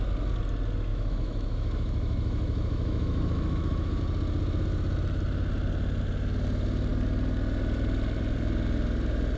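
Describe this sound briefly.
Honda NC750X's parallel-twin engine running steadily while riding.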